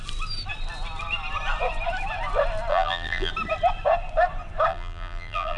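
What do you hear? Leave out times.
Animal calls.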